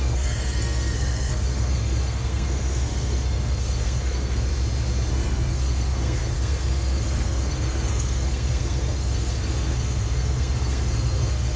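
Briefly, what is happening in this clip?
Electric locomotive cab at speed: a steady low rumble of the running train.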